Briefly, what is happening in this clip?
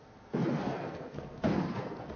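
Gunfire in a shootout.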